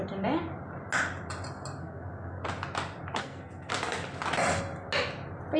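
Metal spoon knocking and scraping against a steel pot and a jar while flour is scooped, heard as a scattered series of sharp clicks and taps, about six in all.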